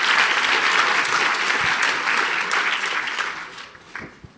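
A large audience applauding, the clapping dying away over the last second or so.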